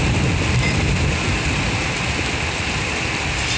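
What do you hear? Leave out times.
Heavy rain falling steadily.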